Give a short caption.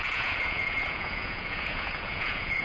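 Night rainforest ambience through a trail camera's microphone: a steady hiss with a continuous high insect trill. A few brief rustles come as a forest elephant shifts in the grass and reaches its trunk to the mirror.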